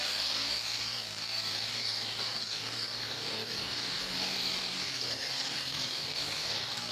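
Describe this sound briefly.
ATV engines running through mud, their pitch stepping up and down as the throttle is worked, with no let-up.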